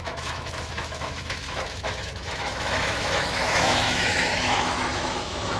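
Motor grader's diesel engine running with a steady low rumble, with a louder rushing noise building from about two and a half seconds in.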